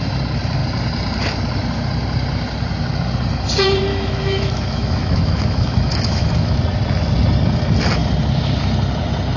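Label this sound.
truck engine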